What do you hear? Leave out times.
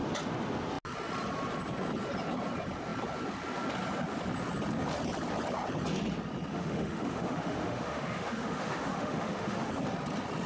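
Log-yard machinery running steadily: hydraulic log cranes working their grapples among loaded log trucks, with a few sharp knocks of wood.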